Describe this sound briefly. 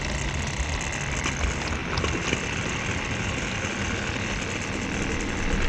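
Model railway train running along the track, heard from a small camera riding on it: a motor whine with wheels clicking over the rail joints.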